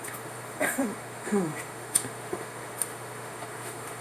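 Someone eating close to the microphone: two short vocal sounds falling in pitch about a second in, then a few sharp mouth clicks, over a steady low hum.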